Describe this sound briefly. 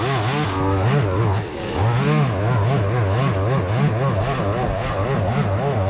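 Petrol string trimmer (whipper snipper) running at high revs while cutting long grass.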